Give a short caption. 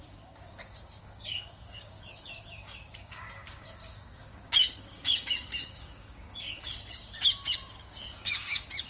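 Rose-ringed parakeets calling with shrill, high-pitched calls.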